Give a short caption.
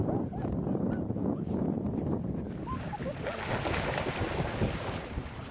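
White Swiss Shepherd puppies giving a few short, high squeaky whimpers amid scuffling on sand.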